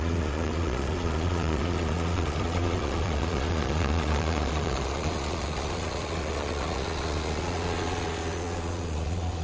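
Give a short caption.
Kubota combine harvester running steadily as it cuts rice, a deep engine hum under a busy spread of machine noise.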